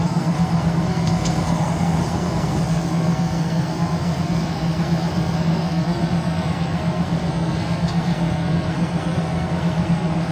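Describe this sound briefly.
Scania L94UB bus's diesel engine running with a steady low drone, heard from inside the saloon together with road noise.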